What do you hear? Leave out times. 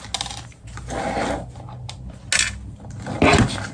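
A dog wearing a plastic cone at its food bowl.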